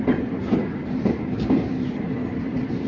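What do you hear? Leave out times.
S-Bahn electric train rolling past close by, its wheels clicking irregularly over the rail joints.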